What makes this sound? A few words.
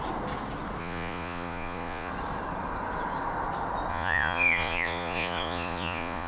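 bird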